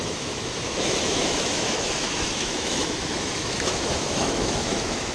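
Sea surf breaking and washing over the rocks below, with wind buffeting the microphone.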